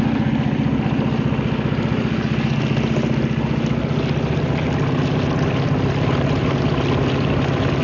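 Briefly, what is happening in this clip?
Motor of a narrow wooden river boat running steadily under way, a constant low hum with water noise.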